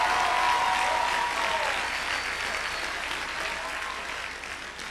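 Congregation applauding, the applause gradually dying away.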